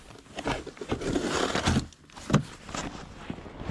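A hard plastic rod case being latched shut with a sharp click, then gear being handled, with scraping and a few knocks.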